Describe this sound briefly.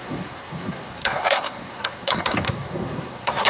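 Hard plastic scooter handlebar nose cover clicking, tapping and knocking as it is handled and worked onto the handlebars, a scatter of irregular short clicks.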